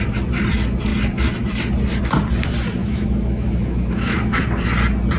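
Wax crayon scratching across paper in a series of short curved strokes, with one sharp tap about two seconds in.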